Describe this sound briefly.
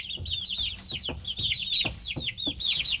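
Baby chicks peeping.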